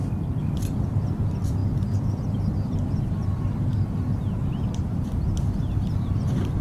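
Outdoor ambience: a steady low rumble with faint, scattered short bird calls and a few sharp clicks over it.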